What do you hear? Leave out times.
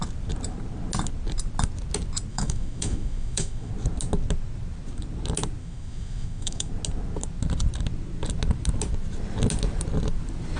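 Steel hook pick working the pin stack of a K1 Locks Unkle Billy brass cylinder lock under tension during single-pin picking: irregular sharp ticks and clicks as pins are lifted.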